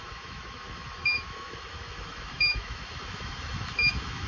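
KIAMI bladeless tower fan's control panel beeping, three short high beeps about a second and a half apart, as buttons are pressed to change its settings. An uneven low rumble of air noise runs under them.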